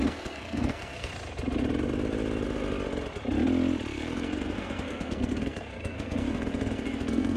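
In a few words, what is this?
dirt bike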